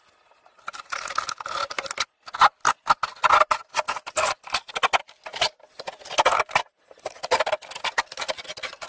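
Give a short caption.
Rapid, irregular clattering and scraping as a chest freezer's cabinet is pulled apart, its foam insulation and sheet-metal shell torn from the inner liner. The sound is thin, with almost no low end, and opens with a single thump.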